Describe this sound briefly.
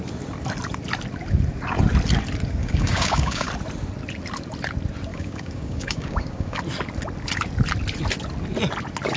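Hands sloshing and splashing in shallow muddy paddy water while grabbing fish, with scattered small splashes and squelches of mud.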